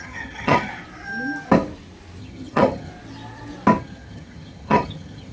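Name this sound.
well drilling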